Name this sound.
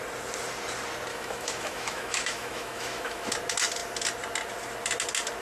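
cardstock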